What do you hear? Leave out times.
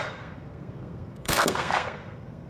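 CZ Scorpion-pattern .22 LR semi-automatic carbine fired as single shots.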